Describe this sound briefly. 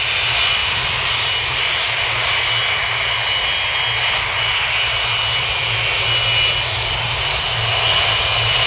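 Rolls-Royce RB211-524D turbofans of a Boeing 747-200 freighter running at low thrust as the jet taxis.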